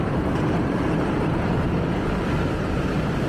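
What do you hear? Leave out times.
A small boat's motor runs steadily under way, with a constant hiss of water and wind.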